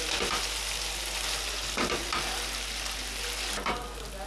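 Chicken pieces with fresh coriander sizzling in a frying pan, a steady hiss. A wooden spoon stirring them knocks against the pan twice about a third of a second in and again a few times about two seconds in.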